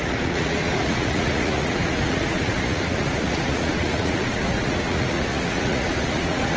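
Steady rush of a fast-flowing stream.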